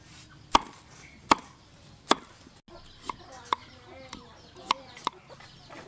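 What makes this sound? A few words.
knife chopping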